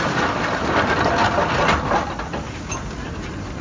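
Steam locomotive rolling slowly past at close range, steam hissing over the clatter of wheels and coupling rods on the rails; the hiss eases off about two seconds in.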